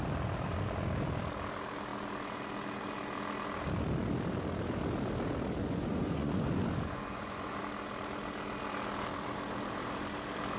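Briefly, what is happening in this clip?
Helicopter in flight, heard from inside the cabin: a steady engine and rotor drone, with low rumbling gusts of wind on the microphone breaking in several times.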